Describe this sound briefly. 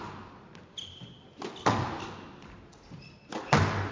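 Squash rally.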